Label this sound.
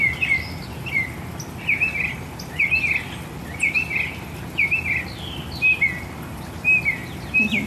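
songbird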